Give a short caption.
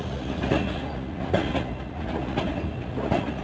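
Pakistan Railways passenger coaches rolling past.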